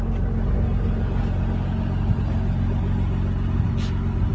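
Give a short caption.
A car engine idling steadily with a low, even hum.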